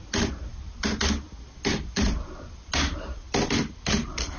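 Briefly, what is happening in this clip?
Laptop keyboard keys pressed one at a time.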